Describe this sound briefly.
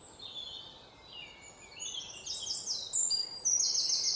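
Birds singing.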